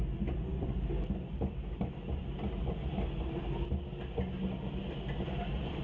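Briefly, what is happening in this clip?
MIT Hyperloop pod running at speed along the track in the low-pressure tube.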